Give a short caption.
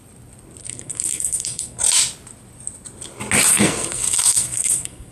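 Crinkly rustling and tearing of packaging being pulled off a roll of pearl-bead trim, in two bouts.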